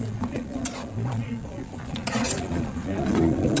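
A metal ladle stirring pork adobo and potatoes in a metal pan, with scraping and several sharp clinks against the pan, over a faint simmer on low heat.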